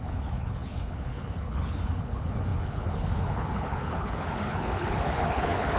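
Outdoor ambience: small birds chirping repeatedly over a steady low rumble, with the noise of a passing vehicle swelling near the end.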